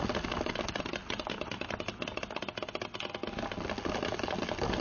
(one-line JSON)
{"title": "Sasino, summerhouse at Malinowa Road, kitchen - eggs", "date": "2016-05-26 10:41:00", "description": "cooking eggs on an inductive stove (sony d50)", "latitude": "54.76", "longitude": "17.74", "altitude": "23", "timezone": "Europe/Warsaw"}